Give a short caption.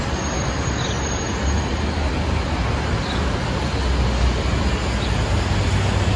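Busy city street traffic: a steady wash of cars, buses and trucks passing.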